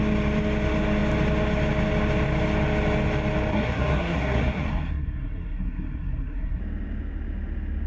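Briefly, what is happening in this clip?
Massey Ferguson 6615 Dyna-6 tractor's four-cylinder diesel engine running steadily under load while pulling a silage trailer.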